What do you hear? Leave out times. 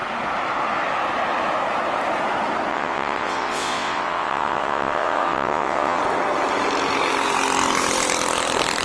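Heavy diesel trucks driving past on a highway: steady engine and tyre noise that swells and fades as they go by.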